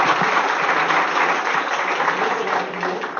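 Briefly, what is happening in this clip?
Audience applauding.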